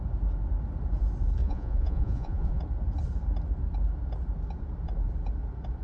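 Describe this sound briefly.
Wind buffeting the microphone in a loud, uneven low rumble.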